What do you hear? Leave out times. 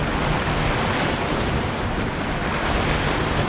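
Choppy water and wind on the microphone.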